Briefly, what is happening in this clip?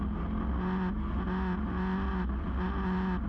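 Banger racing car's engine running loud and being revved hard, heard from inside its stripped-out shell, its pitch rising and falling.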